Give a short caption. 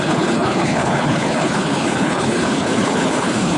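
Freight train hauled by a VL80K electric locomotive approaching and rolling past.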